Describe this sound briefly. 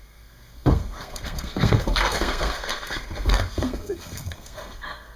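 Brittany puppy romping on carpet.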